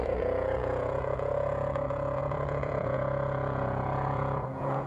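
UAZ-469 off-road 4x4's engine running steadily as the truck drives through mud, with light knocks and clatter scattered over it.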